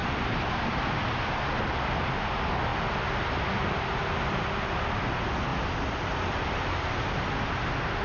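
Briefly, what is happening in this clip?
KTM Duke 390 single-cylinder motorcycle engine running steadily under way, with heavy wind rushing over the microphone.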